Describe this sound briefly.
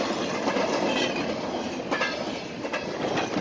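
Canadian National double-stack intermodal freight train rolling past, its steel wheels clattering over the rail joints in a steady, continuous clickety-clack, with the rumble and rattle of the loaded well cars.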